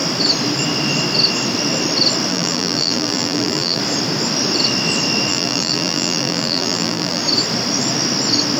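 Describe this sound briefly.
Insects chirping.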